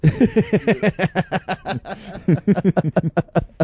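A man's voice imitating vomiting in rhythm: a fast string of short retching and gagging noises, repeated over and over.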